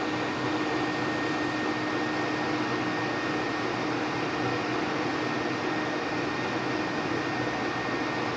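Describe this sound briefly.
STEP 100 escalator step-cleaning machine switching on.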